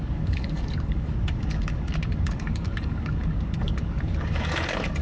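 Close mouth sounds of someone eating an ice cream cone: wet smacking and short clicks, with a louder rustling burst near the end, over a steady low hum inside the car.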